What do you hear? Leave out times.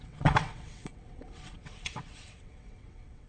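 Scattered clicks and knocks of hard plastic as a chainsaw's top cover and housing parts are handled and fitted back on during reassembly.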